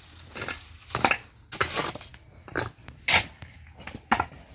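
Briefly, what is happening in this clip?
Stones knocking and clinking against hollow concrete blocks as they are packed into the blocks' cores, with a shovel scraping through concrete mix. The knocks come irregularly, several of them sharp and loud.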